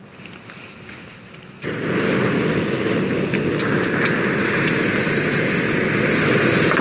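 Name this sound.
camping stove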